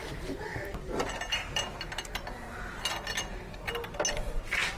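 Ratchet handle and socket clicking in short, irregular runs while tightening a plastic oil filter cap.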